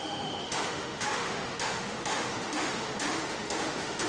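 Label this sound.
steel tumbler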